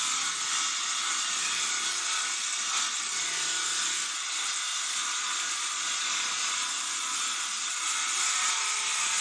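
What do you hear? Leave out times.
Table saw ripping a wooden board lengthwise along the fence.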